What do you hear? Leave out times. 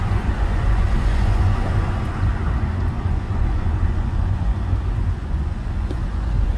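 Inside a taxi's cabin.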